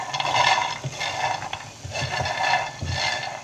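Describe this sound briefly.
Silicone spatula stirring puffed lotus seeds (makhana) in a nonstick pan.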